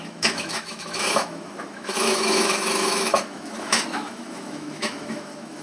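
Industrial single-needle sewing machine stitching denim in short runs, with one longer run of about a second and a half near the middle.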